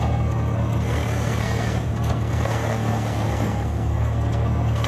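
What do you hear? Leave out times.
Wood chipper's engine running steadily under load with a strong low hum, while evergreen branches are fed in and chipped with an irregular crackling.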